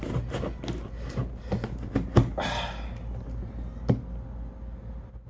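A cardboard shipping box being opened and handled: a string of light taps and knocks on the cardboard, a short rustle about two and a half seconds in, and a sharper knock a second or so later.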